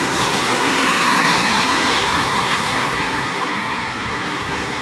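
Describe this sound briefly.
MAN diesel fire engine carrying a Metz turntable ladder pulling out and driving past.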